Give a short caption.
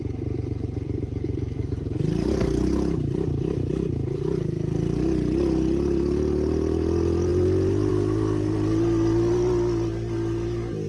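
Small dirt bike engine running as it is ridden, revving up and easing off over and over.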